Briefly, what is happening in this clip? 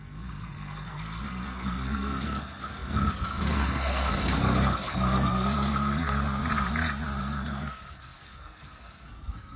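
80cc two-stroke bicycle engine running as the motorized bike is ridden around the track, pitch rising and falling with the throttle.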